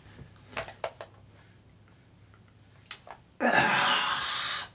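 A few faint clicks and rustles from a man shifting under a blanket, a sharp click about three seconds in, then a loud, breathy rush of breath from him lasting just over a second.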